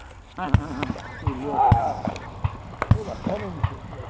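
A skein of wild geese calling as it flies over, mixed with a man laughing. Several sharp knocks punctuate it, the three loudest about a second, two seconds and three seconds in.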